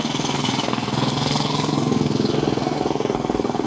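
Motorcycle engine running steadily, a rapid even beat of exhaust pulses.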